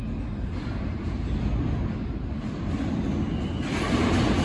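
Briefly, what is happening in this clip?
New York City subway train approaching the station, a low rumble that grows steadily louder.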